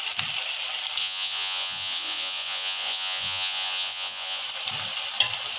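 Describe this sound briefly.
Cornflour-battered baby corn pieces deep-frying in hot oil in an iron kadai: a steady, dense sizzle with fine crackling pops.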